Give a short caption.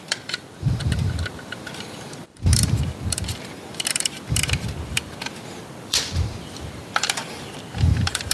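Scattered clicks, taps and soft knocks of a cover panel and its screws being handled and fastened back onto a motorcycle.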